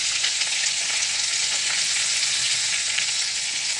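Crab pieces frying in a wok: a steady sizzling hiss with small scattered crackles.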